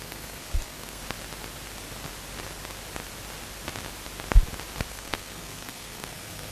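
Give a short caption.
Steady hiss with a few scattered clicks and pops.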